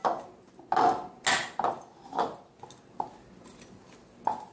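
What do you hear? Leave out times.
A metal spoon stirring shrimp in a masala marinade in a cut-glass bowl, striking the glass in irregular sharp clinks that ring briefly.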